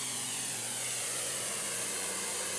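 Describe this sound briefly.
Hot farm class pulling tractor's engine running at full throttle under load, dragging a weight-transfer sled.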